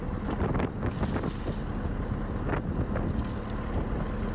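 Wind buffeting the microphone on an open boat deck, a loud steady low rumble, with a few short splashes of water from a barrel being scooped by hand.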